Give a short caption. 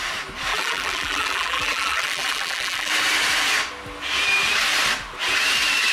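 Cordless drill running in about five trigger-pulled bursts as the bit works into a wooden door frame. The motor whines higher in the later bursts and winds down as the last one ends.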